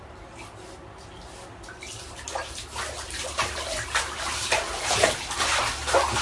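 Bathwater splashing and sloshing in a tub as a Shiba Inu dog paddles, starting about two seconds in and growing louder in irregular splashes, then cutting off abruptly near the end.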